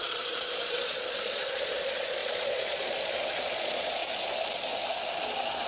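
Water jetting from a hose spray nozzle into a galvanized metal pail: a steady splashing hiss with a faint tone that slowly rises as the pail fills. It cuts off at the very end.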